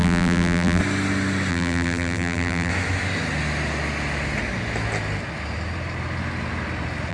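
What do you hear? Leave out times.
Old Dodge truck engine running at low revs while crawling over rock.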